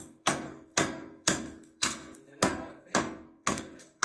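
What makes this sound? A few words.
hatchet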